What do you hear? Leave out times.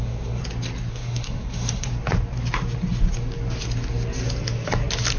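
Hands handling trading cards and foil pack wrappers: scattered clicks and rustles.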